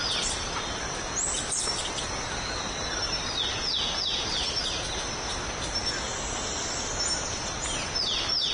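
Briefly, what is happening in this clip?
Forest ambience: a steady high insect hum.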